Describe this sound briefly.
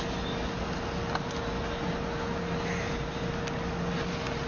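Interior noise of a moving city bus: steady engine and road rumble with a constant hum.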